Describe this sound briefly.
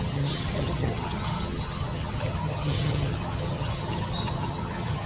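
Forest ambience: birds giving short high chirping calls a few times over a steady low background rumble.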